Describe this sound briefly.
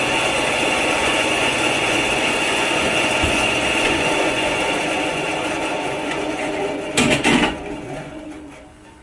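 A power saw runs steadily.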